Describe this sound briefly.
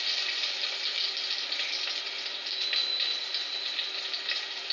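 Garlic frying in hot oil in a stainless steel pot, sizzling.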